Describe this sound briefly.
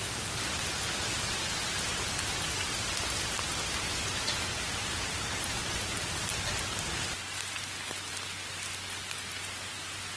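Steady rain falling on grass and leaves, with scattered close drops ticking sharply.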